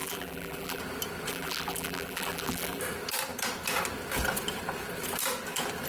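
Irregular light clicks and taps of electrical wires and their crimped terminals rattling against the metal firewall as they are fed through a hole, with two sharper knocks a little past halfway.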